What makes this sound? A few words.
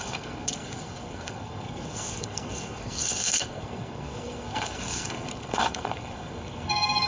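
phone ringtone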